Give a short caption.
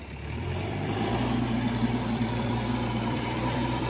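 JCB backhoe loader's diesel engine running while the machine works sandy soil with its front bucket.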